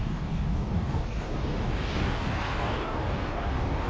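Ocean surf washing and hissing over a shallow beach, with heavy wind buffeting on the microphone; a wave rushes in about halfway through, bringing a louder hiss of foam.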